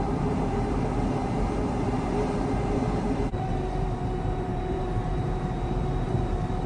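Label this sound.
truck engine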